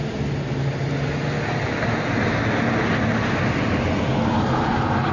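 Traffic noise: a vehicle running on the road close by, its engine hum and road noise swelling to a peak over several seconds.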